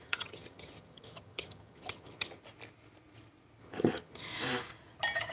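Small plastic paint pots and bottles being handled on a tabletop: a run of light clicks and taps, then a duller knock about three and a half seconds in and a brief rustle.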